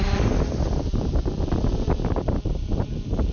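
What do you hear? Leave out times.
Small quadcopter drone taking off right beside the microphone.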